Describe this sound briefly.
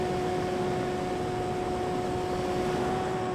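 Brushless electric motor and pusher propeller of a HobbyKing Bix3 RC foam plane running in flight, heard from a camera mounted on the plane: a steady high hum.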